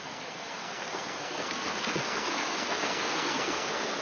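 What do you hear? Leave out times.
Shallow rocky forest stream running over stones.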